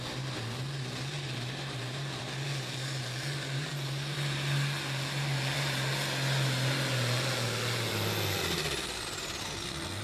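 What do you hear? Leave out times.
John Deere hot farm pulling tractor's diesel engine running hard at full throttle, dragging a weight-transfer sled.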